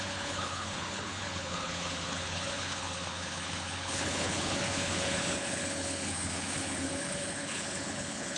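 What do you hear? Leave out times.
Heavy diesel engines of Cat hydraulic excavators and a dump truck running steadily, with an occasional knock.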